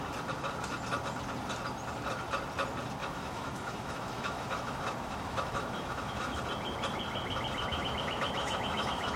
Soundscapes > Nature
Sound of Northern Cardinal calling during rain in Sarasota, Florida. Zoom H4nPro